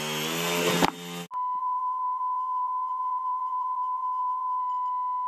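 Propellers of a home-built quadcopter, driven by brushless motors at high throttle with the frame held down by hand, whine and whoosh for under two seconds, rising slightly in pitch before cutting off abruptly. A steady, unchanging test-card tone then follows.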